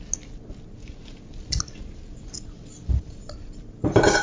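Silicone spatula stirring sticky coconut fritter dough in a glass bowl: faint squishing and scraping with scattered soft clicks and a couple of dull thumps. There is a louder burst of noise near the end.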